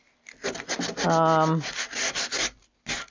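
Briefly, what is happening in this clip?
Sanding sponge rubbed by hand over a wooden cabinet's stained finish: quick back-and-forth rasping strokes in bursts that stop and start, scuffing the surface where a power sander can't reach.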